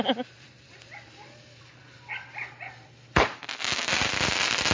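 A consumer firework goes off about three and a half seconds in: a sharp pop as it shoots upward trailing sparks, then a dense crackling hiss lasting about a second and a half.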